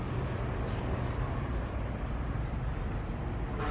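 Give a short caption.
Steady low rumble of outdoor background noise.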